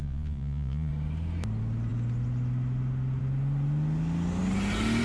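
Turbocharged BMW E30's straight-six engine accelerating, heard from inside the cabin. A sharp click and a small drop in pitch come about one and a half seconds in, then the revs climb steadily, with a hiss growing in near the end.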